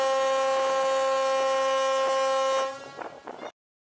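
Ferry MV Puget Sound's ship horn sounding one long, steady blast that stops about three seconds in, followed by a brief fainter tail.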